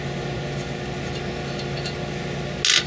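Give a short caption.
A faint steady hum.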